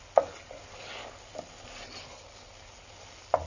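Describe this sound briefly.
Wild mushrooms stirred as they fry in oil in a glazed earthenware pan: irregular sharp knocks and scrapes of the utensil against the pan over a light sizzle.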